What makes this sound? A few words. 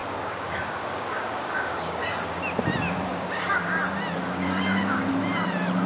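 bird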